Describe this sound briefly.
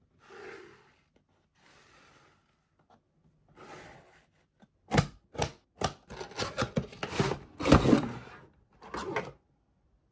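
Cardboard toy box and its plastic packaging handled during unboxing. First come a few soft rustling swishes.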